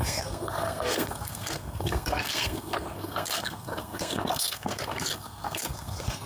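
Noodle soup being eaten close to the microphone: noodles slurped and chewed, a quick irregular run of wet clicks and smacks.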